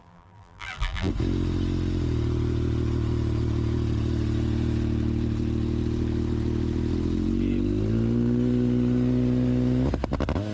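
Yamaha Viper snowmobile's 1049 cc three-cylinder four-stroke engine, swapped into a 2016 Yamaha YXZ 1000R side-by-side, started up about half a second in and settling into a steady idle. The idle rises a little about two-thirds of the way through, then near the end quick throttle blips send the revs up and back down.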